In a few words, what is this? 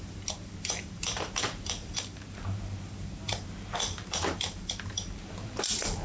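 scissors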